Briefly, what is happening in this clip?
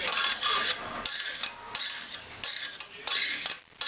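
Bamboo strip being scraped in a steel planing form.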